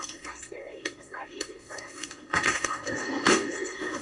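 Trading cards and their packaging being handled on a tabletop: a few sharp clicks and slaps in the second half, the loudest about three and a half seconds in, with rustling between them.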